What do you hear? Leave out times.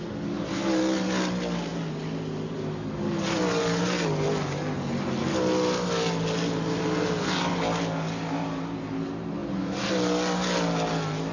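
Winged sprint cars' V8 engines running laps on a dirt track.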